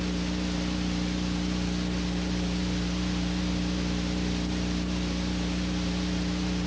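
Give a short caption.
Steady electrical hum of several low tones over an even hiss, with nothing else: the noise floor of an old black-and-white film transfer that has no sound of its own here.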